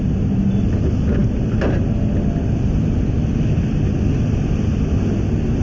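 Diesel engines of a Hitachi ZX350 excavator and an articulated dump truck running with a steady low rumble while the excavator dumps a bucket load into the truck bed. Two sharp knocks about two seconds apart come from the dumping.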